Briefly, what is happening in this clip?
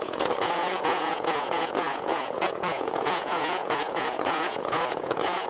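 Wood-Mizer LX55 portable bandsaw mill running steadily.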